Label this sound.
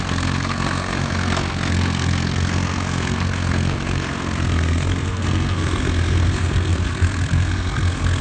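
crawler tractor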